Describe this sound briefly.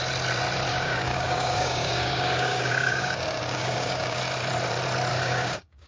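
Scroll saw running, its reciprocating blade cutting through a wood blank with a steady motor hum. The sound cuts off abruptly for a moment several times.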